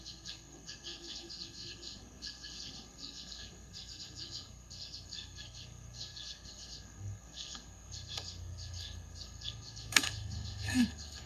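Small birds chirping in quick, irregular bursts of high notes over a faint low hum. Near the end, two sharp clicks come about a second apart, the first the louder.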